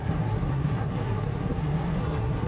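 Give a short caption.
Polaris RZR side-by-side engine running under load, heard from the cab while climbing a rocky trail.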